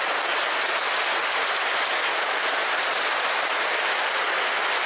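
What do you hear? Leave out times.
A large audience applauding: dense, steady clapping that runs on without a break.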